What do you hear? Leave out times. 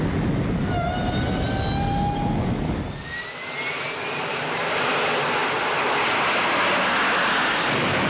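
Military jet engine.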